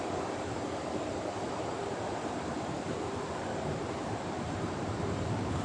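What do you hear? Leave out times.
Mountain stream rushing over rocks in a gorge.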